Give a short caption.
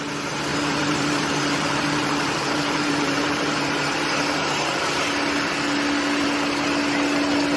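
Water tanker truck's engine running steadily with a constant hum, under a wide hiss.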